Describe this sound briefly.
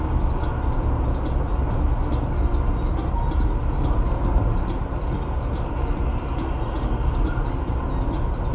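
Steady road and engine noise of a car driving at highway speed.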